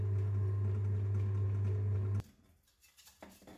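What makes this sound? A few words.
drill press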